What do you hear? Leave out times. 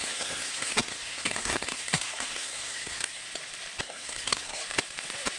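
Sliced onion, garlic, ginger and slit green chillies frying in hot mustard oil in a steel karai: a steady sizzle broken by many sharp crackles and pops, while a steel spatula stirs them around the pan.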